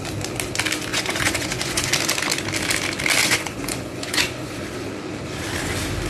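A small plastic food sachet crinkling and crackling in the hands as it is torn and squeezed out over a bowl of rice, in a rapid irregular run of crackles with the sharpest ones about three seconds in.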